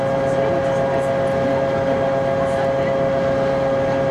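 Steady machinery drone of a car ferry, heard inside its passenger cabin: a low rumble with a constant hum tone.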